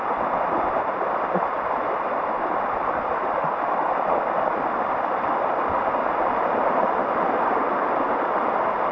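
Waterfall water rushing down a limestone cascade, a steady, unbroken rush heard from right inside the flow.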